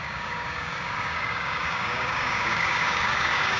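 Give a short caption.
HO scale model diesel locomotive running on the layout.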